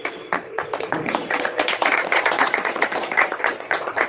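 A small group of people clapping by hand, a few scattered claps at first that build to steady applause after about a second and a half.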